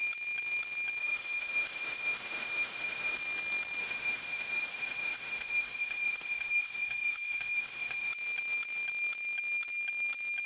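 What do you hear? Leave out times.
NOAA-19 weather satellite APT image signal, FM-demodulated by an RTL-SDR receiver: a steady high tone pulsing with an even, rapid ticking rhythm from the image line sync, over radio hiss. This is the signal being decoded into a picture as it is received.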